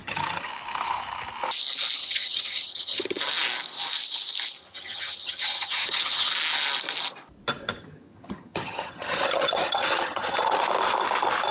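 Matcha drink being mixed in a cup: a steady swishing for about five seconds, then after a short pause, quick repeated clinking of a utensil against the cup.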